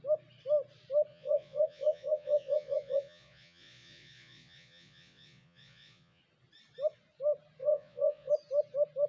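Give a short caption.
White-eared brown dove calling.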